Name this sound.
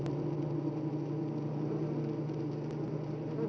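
bees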